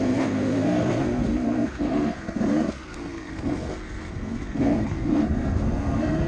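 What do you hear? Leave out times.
Dirt bike engine revving in repeated bursts, the pitch climbing through each burst and falling away between them as the throttle is opened and closed.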